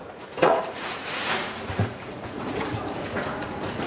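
Kitchen handling noises as a baguette is brought to a plastic cutting board and cut with a knife. There is a rustle about a second in, a single knock at about two seconds, then light scattered clicks of the knife and board.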